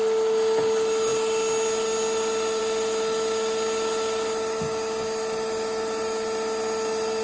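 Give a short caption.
Electric tile saw running and cutting tile: a steady motor whine over a harsh cutting noise.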